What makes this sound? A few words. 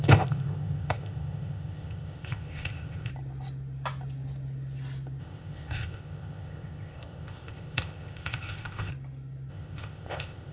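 knife on board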